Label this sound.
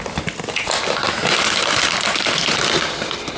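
food wrapper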